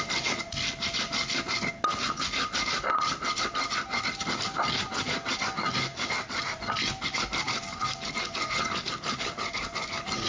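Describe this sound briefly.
Spice paste of chilies, shallots, garlic, turmeric and ginger being ground on a stone grinder: a continuous run of quick rubbing, grinding strokes of stone on stone.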